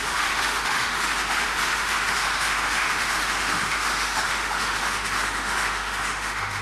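Audience applauding steadily, dense clapping from a seated lecture-hall crowd, tapering off near the end.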